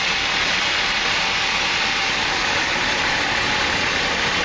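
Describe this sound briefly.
Band sawmill blade running steadily through a large hardwood log on a rail log carriage, a continuous even cutting noise with the saw's machinery running underneath.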